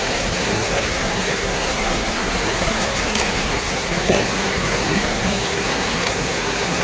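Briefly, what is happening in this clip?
Shallow river running over stones.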